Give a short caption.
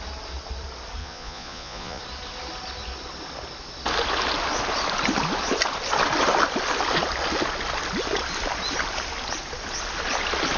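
Calm sea water lapping and sloshing against shoreline rocks, with a low wind rumble.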